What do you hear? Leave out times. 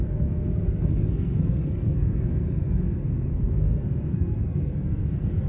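Steady low rumble of a car driving on city streets: road and engine noise heard from inside the cabin.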